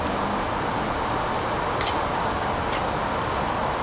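A double-row steel timing chain on an Alfa Romeo cylinder head being handled, giving two faint light clicks about two and three seconds in, over a steady low hiss.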